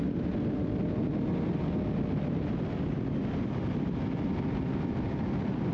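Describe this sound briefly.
Honda CB1300SB's inline-four engine running at a steady cruising speed under heavy wind rush on the microphone.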